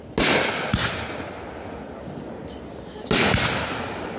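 Aerial fireworks going off. Twice, a loud boom with a long fading echo is followed a moment later by a sharp crack, first about half a second in and again about three seconds later.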